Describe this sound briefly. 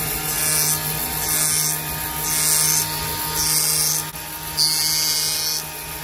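Jewelry CNC machine's 360-degree diamond-cut head spinning and cutting a flat face of a gold bangle.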